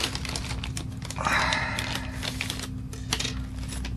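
Clear plastic parts bag crinkling as it is handled and opened, densest about one and a half seconds in. Light clicks and taps sound throughout as small parts are picked out and set down.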